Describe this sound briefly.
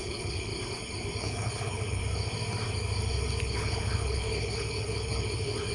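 Garlic, ginger, green chillies and curry leaves sizzling gently in hot oil in an aluminium kadai, with a metal spoon stirring them now and then. A faint, rapid high-pitched chirping runs steadily underneath.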